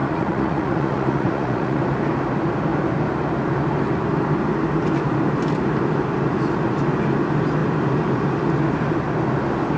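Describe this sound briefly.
Steady cabin noise of a jet airliner at cruise: an even rush of engine and airflow noise heard from inside the cabin, unchanging throughout.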